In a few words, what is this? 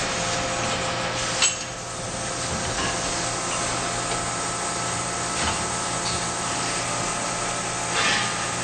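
lathe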